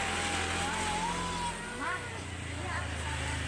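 A motor vehicle's engine running close by, a low rumble that dies away just before the end, with voices over it.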